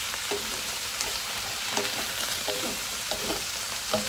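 Chunks of pork, squash and eggplant sizzling in a wok as they are stir-fried, with a wooden spoon scraping and knocking against the pan now and then.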